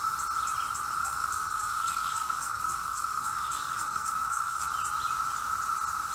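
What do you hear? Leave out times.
Chorus of periodical cicadas (Magicicada), a steady unbroken drone at one pitch.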